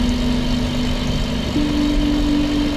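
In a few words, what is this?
motorcycle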